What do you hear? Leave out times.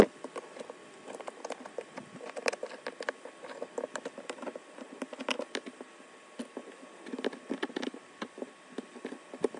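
Old silicone sealant being scraped and picked off the metal flashing and screws around a roof-mounted stovepipe flue: irregular scraping strokes and small clicks.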